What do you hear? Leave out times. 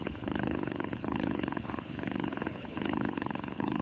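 A domestic cat purring softly.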